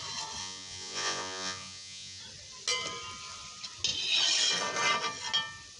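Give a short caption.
Perforated steel skimmer clinking and scraping against a steel kadhai as fried gulab jamun are scooped out of the oil.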